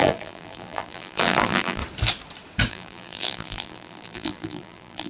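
Clicks, knocks and light rattles of 1:64 Hot Wheels diecast monster truck toys being handled and set down on a mat, with a louder knock about a second in and a sharp click about two and a half seconds in.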